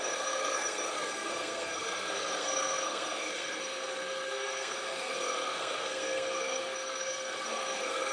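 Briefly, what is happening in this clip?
Dyson DC07 upright vacuum cleaner running steadily while being pushed over a rug: a continuous motor whine with several held tones over a rushing airflow noise.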